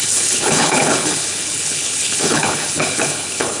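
Baby squid rings sizzling in very hot olive oil in a frying pan, a steady hiss that turns briefly louder about a second in and again around three seconds.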